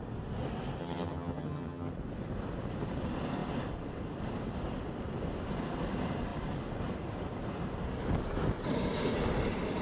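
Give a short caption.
Steady rushing noise of wind buffeting the phone's microphone, with the rattle and scrape of a sled running over packed snow on a downhill run.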